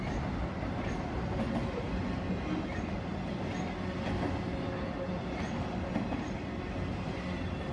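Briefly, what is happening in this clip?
A long freight train rolling past: a steady, loud rumble of steel wheels on rail with a clickety-clack over the rail joints.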